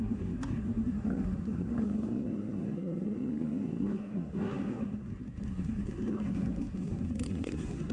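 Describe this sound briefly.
Yamaha R1 sport bike's inline-four engine idling steadily.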